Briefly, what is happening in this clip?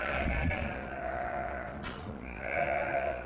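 Sheep bleating, several calls one after another and overlapping.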